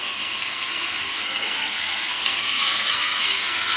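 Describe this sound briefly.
Espresso machine steam wand heating milk in a stainless steel pitcher: a steady hiss that grows gradually louder.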